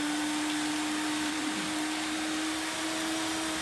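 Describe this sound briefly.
Small electric drive motor of an H0-scale model railway turntable running as the deck slowly rotates: a steady whine with one constant tone over a light hiss.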